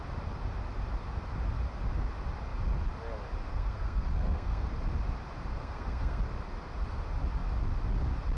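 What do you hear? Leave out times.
Wind buffeting a GoPro's microphone: a loud, gusting low rumble that rises and falls throughout.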